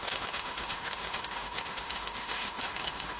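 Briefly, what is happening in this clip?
Screwdriver work on a Black & Decker router's handle and housing: an irregular run of small clicks, taps and scrapes as screws are turned and plastic and metal parts are handled.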